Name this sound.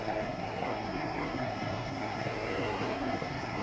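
bullet train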